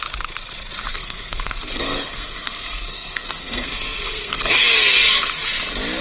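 Off-road dirt bike engine revving up and down several times as the bike is ridden over rough ground, with sharp rattling clicks. A loud rushing hiss comes about five seconds in.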